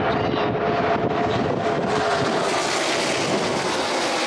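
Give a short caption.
Pack of NASCAR Xfinity Series stock cars racing past at full speed, their V8 engines a loud continuous drone. The engine pitches fall in repeated waves as cars go by.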